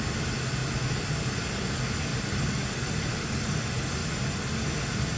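Steady hiss of air from a hot air rework station blowing at raised airspeed onto the SSD board, reflowing a reballed chip until it settles onto its pads.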